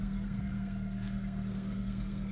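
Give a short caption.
Subaru Sambar kei truck's engine idling steadily.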